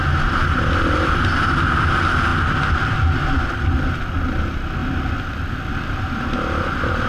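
Beta 430 RR-S four-stroke single-cylinder dirt bike engine running steadily while the bike is ridden along a trail, heard from a helmet-mounted camera. The engine eases off a little in the middle and picks up again near the end.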